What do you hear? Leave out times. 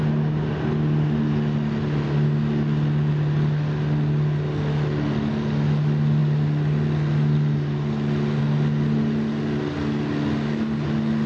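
Antique tractor engine running flat out at a steady pitch under heavy load, dragging a weight-transfer pulling sled along a dirt track.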